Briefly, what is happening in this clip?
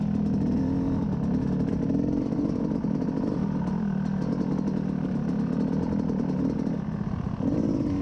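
Dirt bike engine running under changing throttle as it rides a trail.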